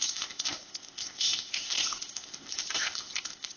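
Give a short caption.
Thin clear protective plastic film on a steel watch crinkling and crackling as fingers work it off the case.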